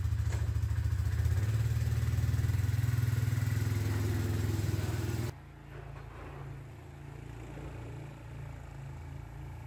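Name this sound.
ATV engine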